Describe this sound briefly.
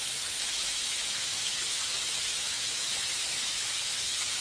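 Steady rush of running, splashing water like a fountain or stream, mostly high-pitched hiss with faint droplet ticks, unchanging throughout.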